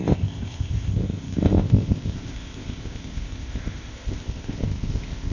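Low, uneven rumble of wind buffeting the microphone, flaring up briefly just after the start and again about one and a half seconds in, over a faint steady high hiss.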